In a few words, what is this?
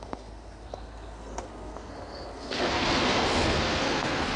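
car door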